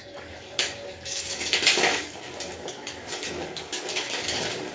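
Hands scrubbing shampoo lather through long wet hair: wet squishing and crackling of the foam in irregular bursts, loudest about two seconds in.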